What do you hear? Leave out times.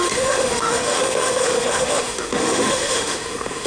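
Steel ladle stirring and scraping a thick chicken tikka gravy in a stainless steel pot, the gravy sizzling in its oil as the water from the added curd cooks off. Now and then the ladle clicks against the pot.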